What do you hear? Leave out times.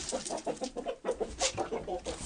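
A flock of chickens clucking busily and continuously.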